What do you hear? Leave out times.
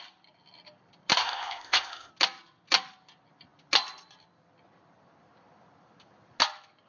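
Umarex H&K MP5 K-PDW CO2 BB gun (semi-auto, blowback) shot singly about a dozen times. The cracks come in quick runs.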